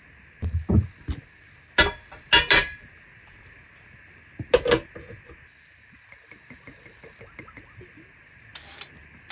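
A metal cooking pot clanks and clatters as it is set down on a wick stove, with a few sharp knocks. Near the end, a hand grater scrapes carrots in quick, evenly spaced strokes, about three every two seconds.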